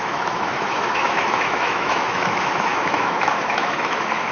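Audience applauding at the end of a talk, a dense, steady clapping that begins to die away near the end.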